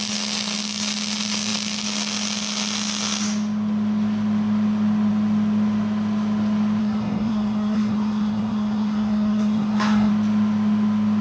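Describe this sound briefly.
A steady low electrical hum.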